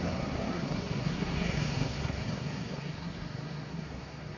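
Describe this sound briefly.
Road traffic.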